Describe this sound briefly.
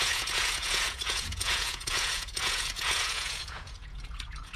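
Pump-action paint brush spinner being plunged repeatedly, its mechanism rattling and clicking quickly as it spins the water out of a latex paint brush inside a bucket.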